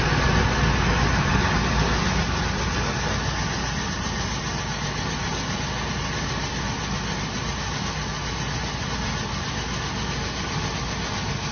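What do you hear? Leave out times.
Coin-operated rice milling machine running: a steady motor drone with milled rice grains pouring down the stainless-steel outlet chute.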